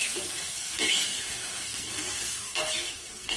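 Dried shrimp, petai and chillies sizzling in a wok while a spatula stirs them, with a steady hiss and three sharp knocks of the spatula against the wok.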